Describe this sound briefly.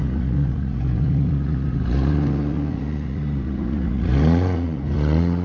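A BMW E36 coupe's engine, just started, revved several times.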